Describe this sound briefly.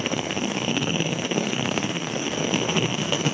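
Laser engraver running as it engraves a stone.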